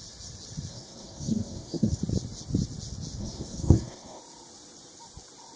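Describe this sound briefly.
Bush insects drone steadily in a high-pitched hiss.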